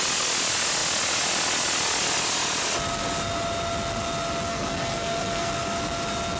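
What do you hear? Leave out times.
Open-door cabin noise of a UH-1Y Venom helicopter in flight: a loud, steady rush of wind and rotor noise.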